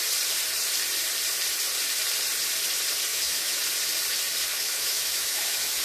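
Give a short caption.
Boneless meat frying in two pans on a stovetop, giving a steady high sizzle with no break.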